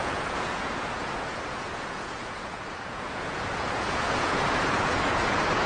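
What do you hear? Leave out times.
Ocean surf.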